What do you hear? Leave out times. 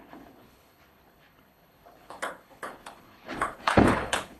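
Table tennis ball clicking back and forth off rubber paddles and the table in a run of short drills: a backhand sidespin serve, the return, and a forehand loop attack. Brief pauses fall between the rallies.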